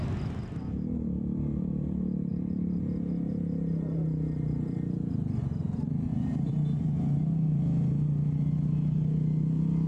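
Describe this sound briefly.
Road traffic on a steep uphill road: motorcycle and car engines running as they pass, a steady engine drone throughout.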